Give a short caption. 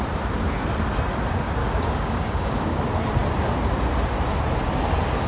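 Steady city street noise, mostly a low traffic rumble.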